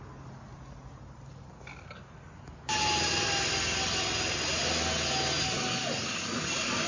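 Cordless drill running at speed, drilling through a side skirt's mounting tab. It starts sharply about two and a half seconds in, runs for about four and a half seconds with a steady motor whine that dips a little in pitch partway, then stops sharply.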